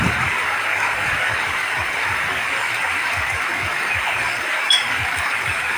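Heavy rain pouring down steadily in an even hiss, with one sharp tap about five seconds in.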